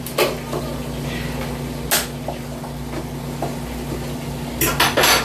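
Kitchen items clicking and knocking as they are handled at the stove: a few isolated sharp clicks, then a quick cluster of louder knocks near the end, over a steady low hum.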